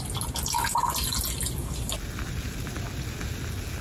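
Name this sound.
pouring beer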